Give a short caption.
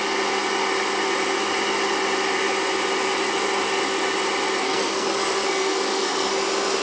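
Pressure washer running with a steady hum, its water jet hissing against a wooden and wire-mesh quail brooder cage.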